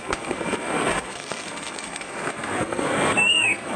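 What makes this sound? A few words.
firecrackers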